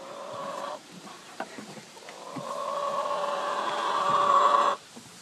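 Chicken crowing: a short first note, then after a pause a long drawn-out crow that grows louder and cuts off suddenly.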